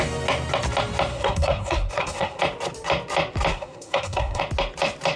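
Folding pocket knife slicing an onion on a bamboo cutting board: a fast, even run of blade strokes hitting the board, about four a second.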